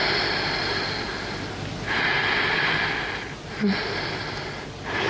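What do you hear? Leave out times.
A woman's labored breathing: about six long, drawn breaths, one after another with short pauses between them.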